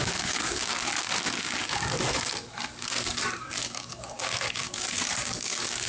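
Clear plastic bag crinkling in irregular bursts as hands handle it and pull out rubber battery-terminal caps, with a few short pauses midway.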